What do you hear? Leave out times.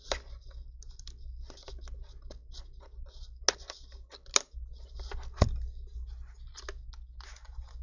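Plastic prying tool clicking and scraping against the metal Wi-Fi antenna bracket of a MacBook Air as the bracket is prised and wiggled loose from its clips: an irregular string of small clicks and scratches.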